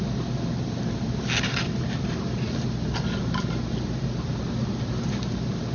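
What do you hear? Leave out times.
Fork scraping and prodding tuna in a metal can: a few faint scrapes and clicks.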